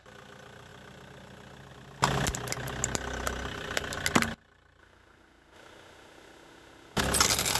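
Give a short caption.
Car engine idling steadily.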